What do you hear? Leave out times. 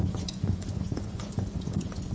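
Fireplace crackling, with irregular small pops and snaps over a steady low rumble.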